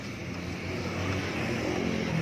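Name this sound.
vehicle engine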